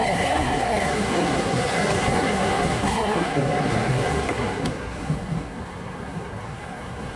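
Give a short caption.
A passenger train passes over a road level crossing, running and rumbling.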